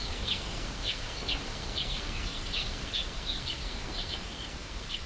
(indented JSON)
{
  "title": "Aukštadvario seniūnija, Litauen - Lithuania, farm house, morning time",
  "date": "2015-07-01 07:00:00",
  "description": "At a farmhouse in the Lithuanian countryside in the morning time. The sounds of bird communication, a mellow morning wind coming uphill from the fields, no cars, no engines\ninternational sound ambiences - topographic field recordings and social ambiences",
  "latitude": "54.63",
  "longitude": "24.65",
  "altitude": "167",
  "timezone": "Europe/Vilnius"
}